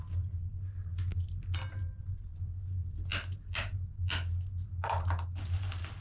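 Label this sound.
nut cracking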